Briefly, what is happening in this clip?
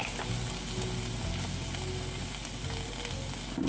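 Small dried anchovies sizzling in oil in a frying pan as they are stir-fried with wooden spatulas.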